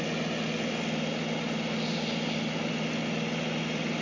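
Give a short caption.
Twin Otter's Pratt & Whitney PT6A turboprop engines running on the ground with a steady low hum.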